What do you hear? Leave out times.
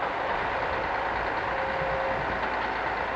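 Engine of a log-laden logging truck running steadily.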